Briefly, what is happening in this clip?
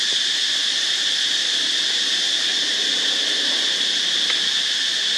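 Steady chorus of forest insects: an unbroken, even high-pitched buzz that holds at one level without pause.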